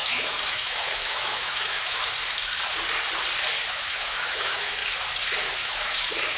Kožbana, Dobrovo v Brdih, Slovenia - Krčnik gorge
Stream Krčnik in a gorge with waterfall. Microphones were hanging in the air. Microphones: Lom Uši Pro.